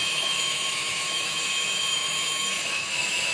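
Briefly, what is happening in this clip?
Angle grinder with an abrasive disc grinding a steel pinion shaft as it spins in a lathe: a steady high whine over the hiss of grinding, with the lathe running underneath.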